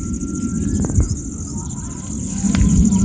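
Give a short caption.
A bird singing short warbling, looping phrases over a steady high-pitched insect drone, with a low rumble underneath.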